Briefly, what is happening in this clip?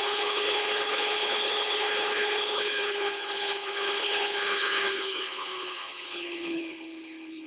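Corded high-speed rotary tool with an abrasive cutoff wheel running with a steady whine as it grinds through metal-cored rubber edge trim.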